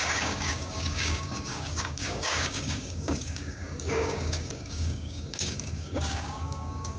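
Dry dirt clods crumbled by hand: gritty crunching and a soft hiss of falling dust, in bursts that are strongest at the start and about two seconds in, with a sharp crack about five seconds in.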